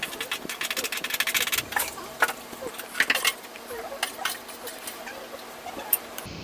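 Pressure cooker's valve rattling faintly on the stove in irregular clicks: a rapid run of them from about half a second to one and a half seconds in, then scattered single ticks.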